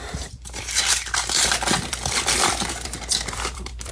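A Panini Prestige football card pack being torn open by hand, the wrapper crinkling and ripping in a string of short, irregular tears.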